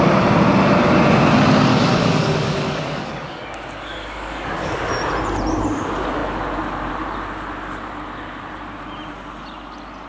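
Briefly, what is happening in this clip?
Motor vehicles driving past on the road one after another.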